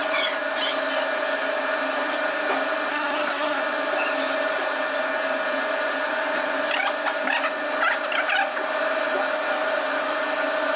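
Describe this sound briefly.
A steady motor hum with several fixed tones runs throughout.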